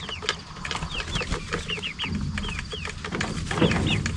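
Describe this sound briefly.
A flock of 44-day-old Cornish Cross broiler chickens clucking continually in short, overlapping calls.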